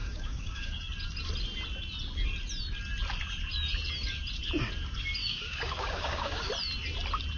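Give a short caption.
Many birds chirping and calling, over water trickling and a low rumble of wind on the microphone, with a few soft knocks.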